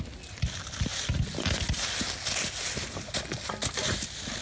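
Footsteps crunching and rustling through dry fallen leaves, with several heavier thuds in the first two seconds, as children run and drop onto the leaf-covered ground.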